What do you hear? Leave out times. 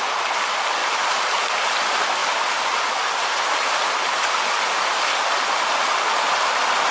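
Shallow creek running over stones.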